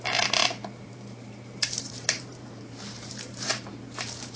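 Dry straw bows rustling and crinkling as they are handled and pressed into place, with a burst of rustling near the start and a few light ticks later. A faint steady hum runs underneath.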